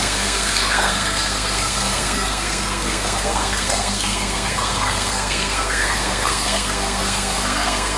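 Water running steadily, over a low steady hum.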